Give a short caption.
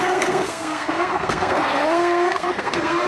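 Drift car, an orange BMW 1 Series coupe, sliding sideways with its engine held high on the throttle and its rear tyres spinning into smoke.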